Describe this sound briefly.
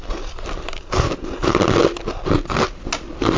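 Biting and chewing through a slab of frozen pink ice: dense crunching and crackling as the ice breaks between the teeth.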